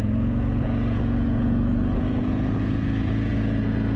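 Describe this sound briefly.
CFMoto X8 EFI ATV's V-twin engine running steadily while riding.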